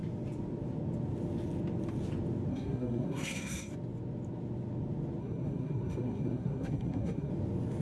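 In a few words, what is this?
workshop machinery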